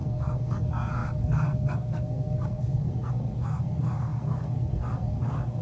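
Paintbrush bristles brushing paint onto stretched canvas in quick back-and-forth strokes, about three faint scratchy strokes a second.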